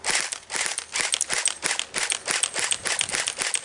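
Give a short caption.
Crosman Pulse R-76 electric airsoft rifle shooting BBs.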